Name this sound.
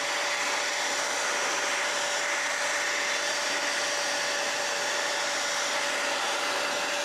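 heat gun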